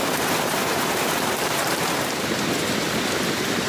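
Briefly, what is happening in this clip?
Steady heavy rain falling on forest foliage, a dense hiss with faint scattered drop ticks.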